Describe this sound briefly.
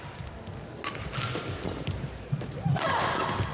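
Badminton shuttlecock struck by rackets during a doubles rally.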